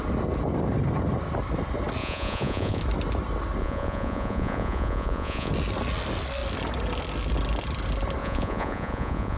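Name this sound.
fishing reel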